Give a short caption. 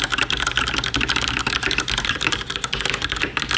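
Continuous touch typing on a Ducky Zero DK2108 mechanical keyboard with Cherry MX Red linear switches: a dense, unbroken stream of keystrokes.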